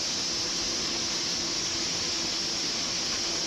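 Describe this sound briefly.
Loud, steady machine noise from pipeline welding equipment: a high hiss over a low, even hum.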